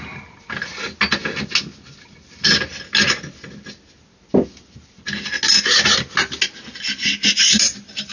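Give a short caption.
AR-15 upper receiver parts handled during reassembly: irregular metal clicks and sliding scrapes as the bolt carrier and charging handle are worked into the receiver.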